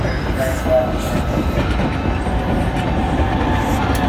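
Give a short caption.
A train running by on the rails: a steady rumble of wheels on track.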